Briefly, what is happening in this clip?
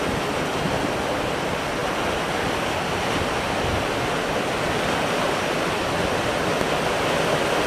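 Sea waves washing and breaking over low rock ledges at the shore, a steady rushing surf.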